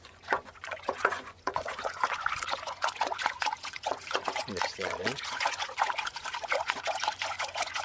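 Rainwater sloshing and splashing in a plastic bucket as a wooden stick stirs it round, mixing in the sea salt just added. The stirring stops about a second before the end.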